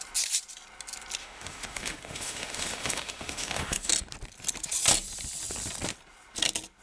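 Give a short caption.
Irregular crinkling and clicking, like plastic being handled.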